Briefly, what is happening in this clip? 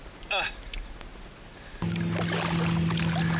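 A man's single short grunt over quiet background sound.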